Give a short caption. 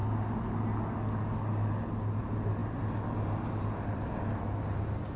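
Steady rush of ocean surf on a sandy beach with a heavy low rumble and no breaks.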